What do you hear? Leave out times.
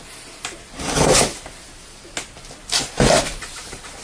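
Cardboard printer box being opened by hand: a knife slitting the packing tape, the flaps lifted and the contents inside rustled and handled, heard as many scattered knocks, scrapes and rustles.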